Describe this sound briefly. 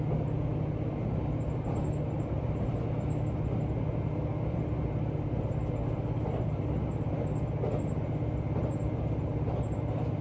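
KiHa 75 diesel railcar running, heard from inside the passenger cabin: a steady, loud drone of engine and running gear.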